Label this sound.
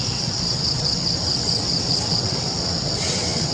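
insects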